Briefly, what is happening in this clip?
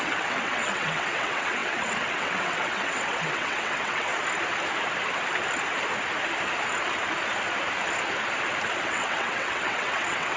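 Steady, even rushing noise like running water, unchanging throughout.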